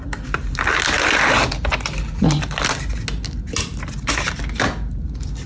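Sterile paper-and-plastic peel pouch being pulled open by gloved hands: a rasping peel lasting under a second, then a few sharp clicks and crinkles of the packaging.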